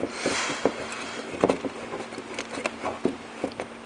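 Light, irregular metallic clicks and taps as the self-adjuster on a drum brake shoe assembly is wound off by hand, easing the tension on the top return spring.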